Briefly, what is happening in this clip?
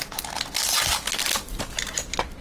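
Plastic wrapping on trading card packs crinkling and tearing as it is pulled open by hand, in irregular short crackles and rustles.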